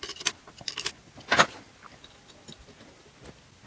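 Small metal clicks and taps as a hand tool and parts are worked on an aluminium two-stroke engine crankcase being assembled: a quick cluster of clicks in the first second, one louder knock about one and a half seconds in, then a few faint ticks.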